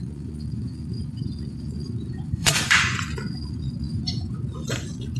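A single sharp rifle shot about two and a half seconds in, followed at once by a second crack, over a steady low rumble of wind on the microphone. A smaller click comes about two seconds later.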